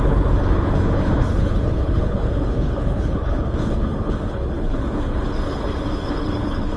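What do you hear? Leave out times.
Mercedes-Benz Citaro Facelift city bus engine idling while the bus stands at a stop.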